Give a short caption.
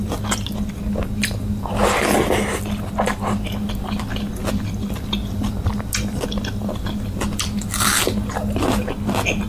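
Close-miked eating by hand: fingers squishing and mixing wet, water-soaked rice, with steady chewing and small mouth clicks.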